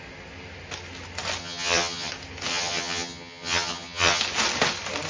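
Rustling and crinkling of clothing being handled, in irregular bursts that are loudest about two seconds in and again past four seconds, over a low steady hum.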